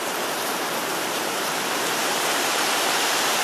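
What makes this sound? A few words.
noise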